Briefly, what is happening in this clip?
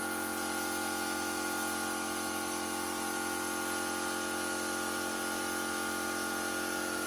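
Air compressor motor running steadily, with the hiss of a cup-type paint spray gun spraying black paint.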